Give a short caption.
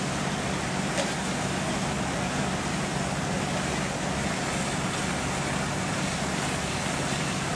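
Fire apparatus engines running steadily, pumping water to the hose streams, under a constant rushing noise.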